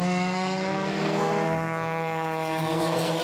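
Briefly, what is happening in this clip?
Sports car engines accelerating past on a race track, their pitch rising again and again through the gears with quick drops at the shifts.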